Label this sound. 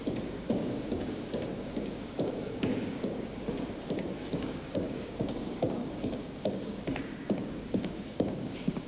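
footsteps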